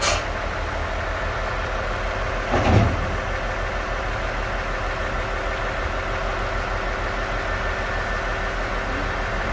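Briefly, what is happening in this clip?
Diesel railcar running on a railway turntable: a steady engine idle.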